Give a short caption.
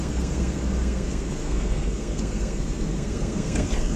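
Car interior noise while driving on a wet road in the rain: a steady low rumble of engine and tyres on wet asphalt.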